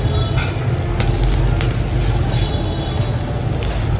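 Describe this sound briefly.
Charcoal fire under a foil-wrapped fish, crackling with scattered sharp pops over a steady low rumble.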